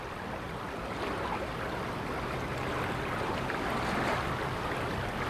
A binaural recording.
Headphones recommended for best listening experience.
A personally "defined" 400 Meter space of the Ilm river revealing its diverse tones, forms and gestures. The night peripheral ambience is relatively calm so there is less masking of the space.
Recording technology: Soundman OKM, Zoom F4.
Landkreis Weimarer Land, Thüringen, Deutschland, 20 April 2021